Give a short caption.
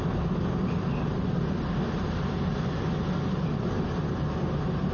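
Cabin noise of a Taiwan Railways EMU700 electric multiple unit running at speed: a steady rumble of wheels on rail with a low hum.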